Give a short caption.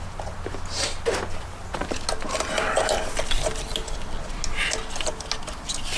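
Fuel injector wiring connectors being unplugged from an engine and the harness pulled aside: a string of irregular plastic clicks, snaps and rattles of wire and connectors.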